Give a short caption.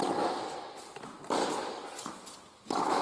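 Tennis rally.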